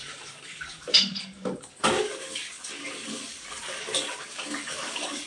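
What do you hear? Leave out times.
Kitchen tap running into a large steel bowl, water splashing as fenugreek leaves are rinsed in it. A few sharp knocks and clatters of handling stand out.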